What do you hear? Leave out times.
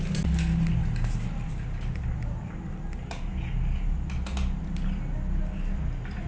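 Scattered light clicks and scratchy rustles of cats moving against a cardboard box and blanket, over a low steady hum.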